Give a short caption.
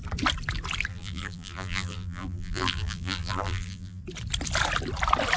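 Hands rinsing in seawater over the side of a boat: water dripping and trickling off the hands in many small splashes.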